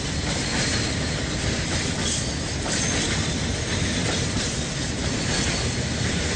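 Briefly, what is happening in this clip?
Freight train of oil tank wagons rolling past close by: a steady rumble and clatter of wheels over the rail joints.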